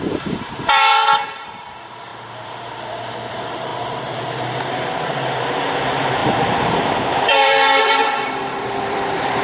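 WDP-4D diesel locomotive sounding its horn twice, a short blast about half a second in and a longer one near the end, while its engine and wheel noise grows steadily louder as it approaches.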